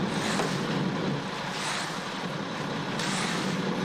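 Steady running noise of a ready-mix concrete truck on site, an even drone and hiss with no distinct strokes.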